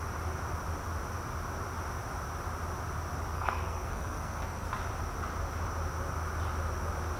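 Night insects trilling at one steady high pitch over a low steady rumble, with a few faint ticks around the middle.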